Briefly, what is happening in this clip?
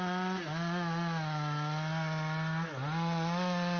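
Small New West two-stroke chainsaw cutting sengon trunks at high revs, its engine note sagging and recovering again and again as the chain bites into the wood.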